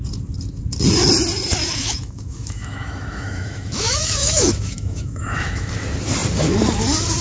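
Tent door zipper being pulled open by hand in three long strokes, each with a zipping tone that rises and falls.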